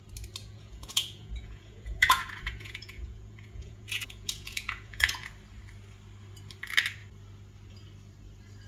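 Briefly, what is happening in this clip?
Eggs being cracked into a china bowl.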